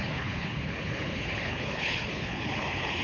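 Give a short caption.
Aircraft taking off, heard from outside: a deep engine rumble that grows steadily louder.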